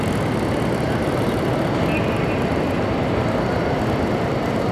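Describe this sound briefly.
Steady background noise of a large train-station concourse: an even low rumble with no single event standing out.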